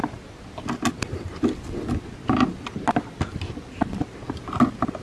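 Scattered light clicks and rustles of hand tools and wires being handled at a VFD's terminal block: a screwdriver at the terminals, then wire strippers working a wire end. The sharpest click comes a little past two and a half seconds in.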